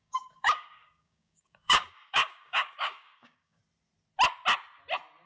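Siberian husky puppy barking at a cut half lime on the floor: short, sharp barks in three bursts, two about half a second in, four in the middle and three near the end.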